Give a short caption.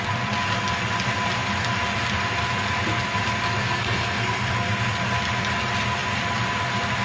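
Model railroad freight train rolling past on the layout's track: a steady rolling noise of the cars' wheels with faint scattered ticks, over a steady thin hum.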